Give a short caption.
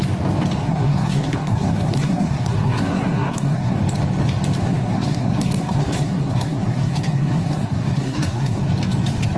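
Fair train ride running steadily from on board: a constant engine drone with many short clicks and rattles from the moving cars.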